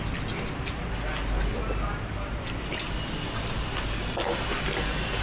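Eating by hand: wet squishing of water-soaked rice (pakhala) in a steel bowl and chewing, with many small sharp clicks and one louder sound about four and a half seconds in.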